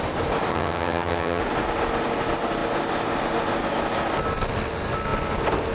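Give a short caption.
Diesel tracked excavators working at an earthworks site: engines running under load with a steady drone and held whining tones from the machines.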